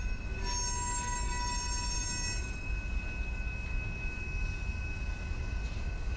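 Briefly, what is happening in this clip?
A freight train of tank cars rolls past on a curve with a steady rumble.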